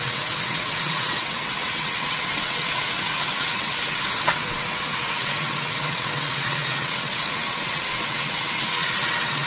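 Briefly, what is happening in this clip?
Band sawmill blade ripping lengthwise through a log slab as it is pushed along the table: a steady high hiss.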